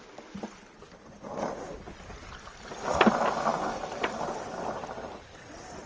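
Headsail furling line being hauled in by hand on a sailboat: rope rasping through its blocks in bursts, loudest in the middle, with a few sharp clicks.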